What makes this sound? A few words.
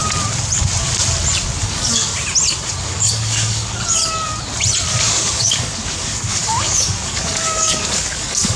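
animal calls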